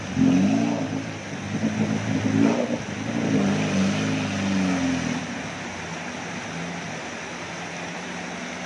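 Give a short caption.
Off-road 4x4's engine revving up and falling back in repeated surges while the vehicle crosses a fast, muddy river.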